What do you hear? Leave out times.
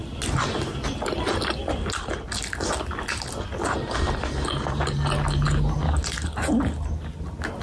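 Close-miked eating sounds: a person biting and chewing fatty pork and raw onion, with many crisp crunching clicks.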